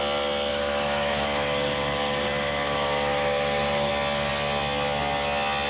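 DJ truck's stacked loudspeakers and horn tweeters blaring a loud, harsh buzzing drone that holds the same pitches without a break.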